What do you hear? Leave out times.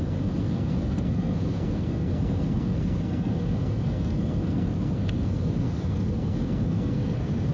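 Steady cabin noise of a jet airliner on final approach, heard from a window seat over the wing: a constant low rumble of engines and airflow.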